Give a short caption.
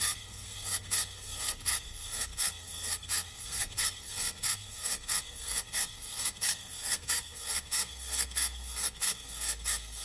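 Scratch-built model marine walking beam engine, a single double-acting cylinder, running on its first test.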